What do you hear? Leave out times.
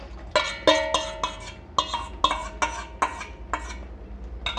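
Steel spoon clinking and scraping against a steel kadhai as thick curry paste is stirred while water is added to it. A few scattered knocks come first.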